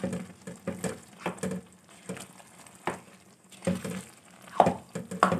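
A spatula stirring mashed boiled turnips into cooked mutton in a non-stick wok, scraping against the pan in about ten irregular strokes, the loudest near the end, over a low sizzle of frying.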